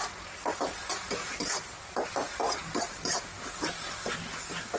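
A flat metal spatula scrapes and taps against an aluminium pan while stirring a thick, grainy mixture of grated coconut, milk and sugar as it cooks down until the milk is used up. The strokes come quickly and irregularly, about three a second.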